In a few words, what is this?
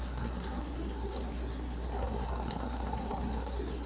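frog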